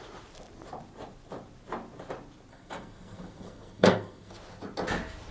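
Sheet-metal side panels of a tumble dryer being lifted off and handled: a series of faint knocks and scrapes, with one louder knock about three and a half seconds in.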